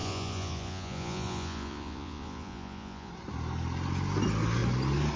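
Diesel engines of two tractors (one a John Deere) running hard under load in a tug-of-war. About 3.3 s in they get louder and the pitch rises as they rev up.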